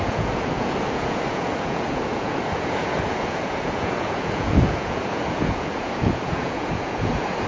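Sea surf washing against rocks at the foot of chalk cliffs, a steady rush, with wind buffeting the microphone in brief low gusts, the strongest about four and a half seconds in.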